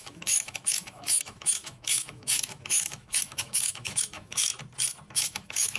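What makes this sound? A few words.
ratchet wrench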